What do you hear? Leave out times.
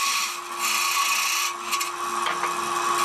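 A wood lathe spins a blank of areca palm root while a turning gouge cuts into it, giving a steady scraping hiss over the hum of the lathe.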